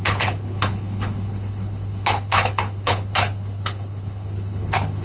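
Keystrokes on a Commodore 64 keyboard: about a dozen separate, unevenly spaced clicks as a disk LOAD command is typed, over a steady low hum.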